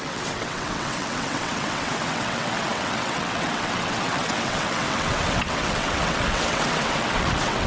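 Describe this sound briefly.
Steady rushing of a small waterfall on a river.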